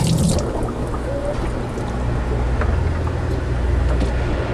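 Water tap running as hands are rinsed under it, shut off about half a second in. After that a steady low hum remains, with a few faint clicks.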